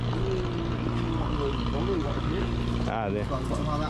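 A steady low hum runs under faint, distant voices. A man says a short 'à' about three seconds in.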